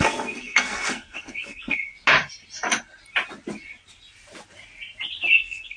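Small birds chirping, with a string of sharp knocks and clicks, the loudest about two seconds in.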